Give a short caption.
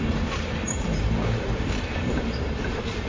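Deutsche Bahn Intercity passenger coaches rolling past, the wheels clattering over the rail joints with a steady low rumble, with short high squeals from the wheels scattered throughout.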